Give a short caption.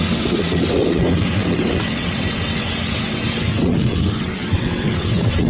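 Small gas-engine pit bike (mini dirt bike) running and being ridden, its engine revving up and falling back several times over a steady engine drone.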